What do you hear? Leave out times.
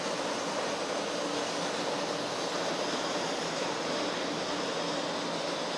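500 series Shinkansen pulling out of the station: a steady, loud rush of train running noise with a faint motor hum, no clear peaks.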